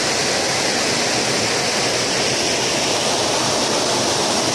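Steady rush of water flowing over rocks in a forest stream.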